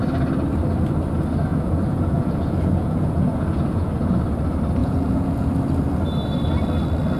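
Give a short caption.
Steady low outdoor rumble that holds even throughout.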